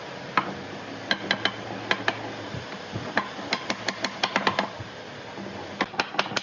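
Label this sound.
wooden slats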